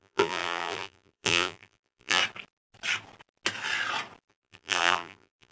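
A utensil stirring and folding a creamy, mayonnaise-dressed macaroni salad in a bowl: about eight short, irregular scraping strokes with brief gaps between them.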